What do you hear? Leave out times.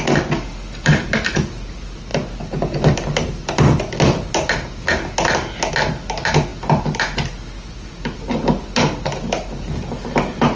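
Screwdriver driving the mounting screws of a dimmer switch into a wall box: irregular small clicks, taps and scrapes of metal on metal, with a few sharper knocks.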